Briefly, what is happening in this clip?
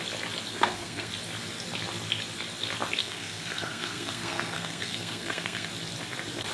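Potato pieces deep-frying in hot oil: a steady sizzle thick with small crackling pops.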